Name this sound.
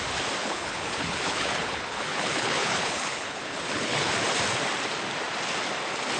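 waves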